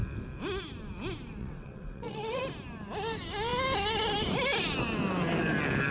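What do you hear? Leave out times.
High-pitched buzzing of small, fast-revving motors whose pitch surges up and drops again and again: an FPV chase drone's propellers together with the Traxxas Revo 3.3's nitro engine revving as it drives.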